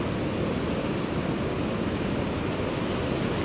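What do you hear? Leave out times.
Ocean surf breaking and washing up a sand beach at the waterline, a steady rush of water, with some wind on the microphone.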